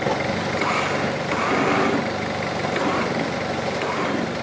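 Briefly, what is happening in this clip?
Toyota Hilux 3.0-litre turbo diesel engine running steadily at low revs while the truck crawls over rocks on the winch line.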